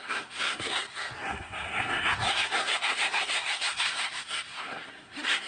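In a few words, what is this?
scraping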